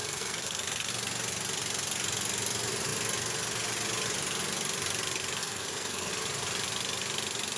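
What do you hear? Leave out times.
Off-road buggy engine running steadily while driving, heard from on board, under a constant rushing noise.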